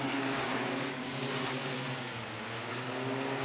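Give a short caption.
Six-rotor agricultural spraying drone's propellers humming in flight, a steady multi-tone buzz.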